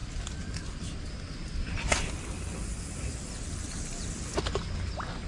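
Handling of a spinning rod and reel: one sharp click about two seconds in and a few faint clicks about four and a half seconds in, over a low steady rumble.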